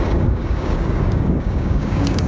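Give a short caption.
Varla Eagle One off-road electric scooter riding on pavement.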